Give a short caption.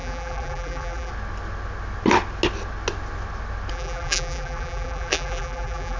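Scattered sharp clicks and knocks from handling a lidded container and disposable ECG electrodes.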